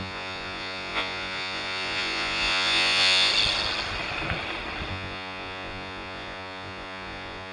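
A bicycle passing on a gravel forest track: the tyre noise swells, peaks and fades over a few seconds. A single sharp click about a second in.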